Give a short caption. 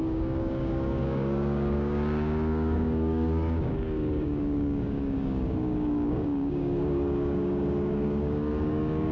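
Aprilia RS 660's parallel-twin engine through an SC Project CR-T exhaust, heard on board while riding.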